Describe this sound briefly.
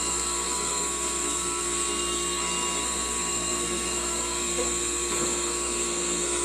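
Electric motor driving a polishing wheel, running steadily with a constant whine.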